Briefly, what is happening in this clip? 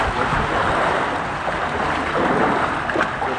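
Water jet splashing into a pool and water sloshing as a polar bear cub swims.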